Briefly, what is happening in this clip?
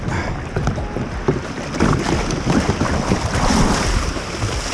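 Small waves breaking and washing over a pebble shore as a kayak is landed through the shore break, with wind rumbling on the microphone.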